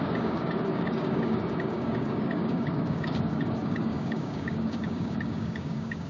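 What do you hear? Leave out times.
A 2010 Mazda 3's 2.0-litre four-cylinder, breathing through a Simota carbon-fibre short ram intake, heard from inside the cabin.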